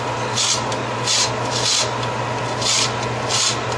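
Lemon peel being zested on a hand-held grater: about seven short scraping strokes, spaced roughly half a second to a second apart.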